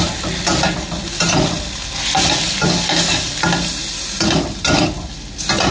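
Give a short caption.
Sliced pork and onions stir-frying in a stainless steel wok: a metal spatula and spoon scrape and clank against the pan over a steady sizzle.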